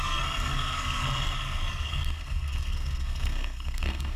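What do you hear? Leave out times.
Rotax Max Junior 125cc two-stroke kart engine heard from onboard. It revs high along the straights, falls away as the kart slows for corners.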